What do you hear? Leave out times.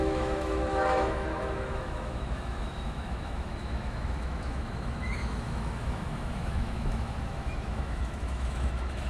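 Amtrak passenger train departing.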